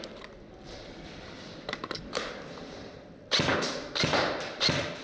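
A quiet stretch with a few faint clicks, then, a little past halfway, four sharp cracks or knocks about two-thirds of a second apart, each ringing briefly in a small hard-walled room.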